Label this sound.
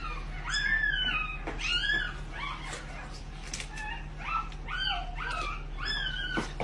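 puppy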